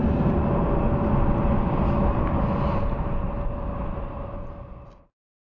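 Rumble of a departing Boeing 737-800's CFM56-7B jet engines climbing away, with a steady hum over it. It fades from about three seconds in and cuts out to silence near the end.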